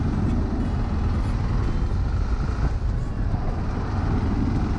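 Steady riding noise from a Yamaha Ténéré adventure motorcycle at road speed: wind rushing past the bike-mounted microphone with the engine running beneath it, and a large truck driving alongside in the next lane.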